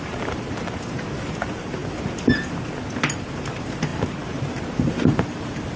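Soft pattering and scratching on a surface, with two short knocks: one about two and a half seconds in and a louder one about five seconds in.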